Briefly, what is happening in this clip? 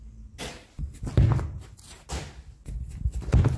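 Repeated dull thuds of a football being kicked.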